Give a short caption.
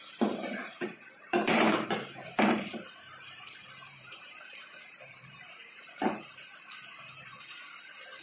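Curry sizzling in a frying pan.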